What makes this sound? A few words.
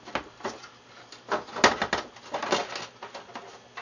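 equipment panel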